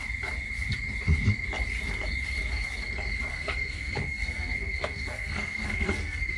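Rottweiler mother licking her newborn puppies: soft, irregular wet clicks, over a steady high-pitched whine. Two low thumps come about a second in.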